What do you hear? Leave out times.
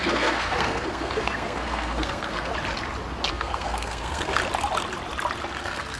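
Water trickling and splashing steadily.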